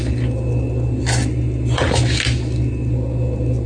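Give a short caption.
Kitchen handling noise while sugar is scooped with a plastic measuring scoop.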